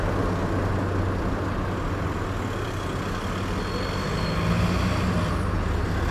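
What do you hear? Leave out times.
Steady city street traffic noise.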